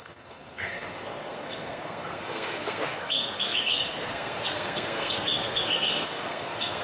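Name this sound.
insects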